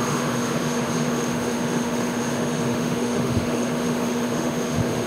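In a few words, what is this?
cricket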